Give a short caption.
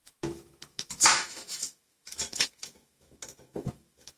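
An Amazon parrot moving about among rubber toys on a hard tabletop.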